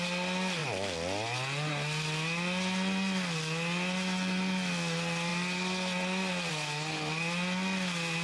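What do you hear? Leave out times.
Two-stroke chainsaw running at high revs at a log.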